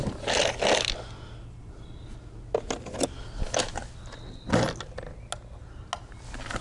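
Rummaging in a plastic toolbox: clatter and scattered clicks of small metal tools and parts being handled, with one sharper knock about four and a half seconds in.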